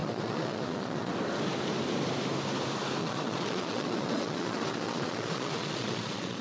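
Surf on a sandy beach: a steady rush of small waves breaking and foam washing up the sand, easing slightly near the end.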